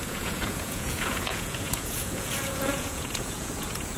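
A flying insect buzzing faintly around the food, with a sharp click about one and a half seconds in and a smaller one just after.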